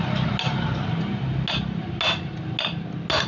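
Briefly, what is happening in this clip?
Hammer blows on a steel drift punch seated in a valve guide of a small motorcycle's aluminium cylinder head, driving the guide out. Two single sharp taps come first.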